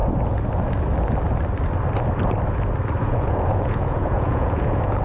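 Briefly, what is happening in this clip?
Car driving in the rain: a steady low rumble of road and tyre noise, with irregular light taps of raindrops hitting the car.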